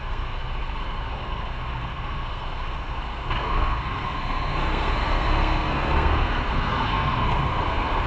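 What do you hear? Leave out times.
Motorcycle riding on the road.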